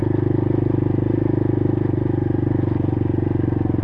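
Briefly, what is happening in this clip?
Honda TRX90 ATV's small single-cylinder four-stroke engine running steadily under way on a dirt trail.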